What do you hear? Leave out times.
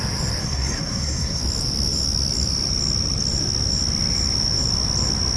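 Night insect chorus: crickets and other insects trilling steadily at high pitch, one of them calling in a fast, even pulse. A low, steady rumble runs underneath.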